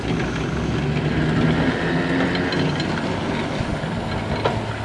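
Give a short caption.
Small electric works tram running past on its rails: a steady low motor hum over the rumble of steel wheels.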